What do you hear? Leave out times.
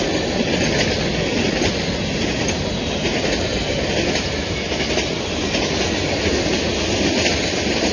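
BNSF mixed freight train passing at close range: tank cars, covered hoppers and autoracks rolling by, a steady rumble of steel wheels on rail with repeated clicks as the wheels pass.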